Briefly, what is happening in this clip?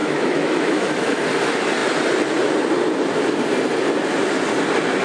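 Passenger train hauled by an EP07 electric locomotive rolling past close by, its carriages' wheels running on the rails with a steady, unbroken noise.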